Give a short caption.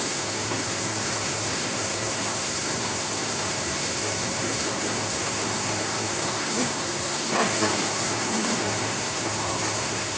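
Karcher electric pressure washer running steadily: the pump motor's constant hum under the hiss of the high-pressure water jet spraying onto a plastic sun lounger.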